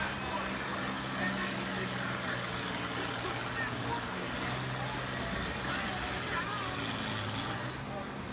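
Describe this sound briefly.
Diesel engines of several combine harvesters running steadily at a demolition derby, a constant low drone, with crowd voices chattering over it.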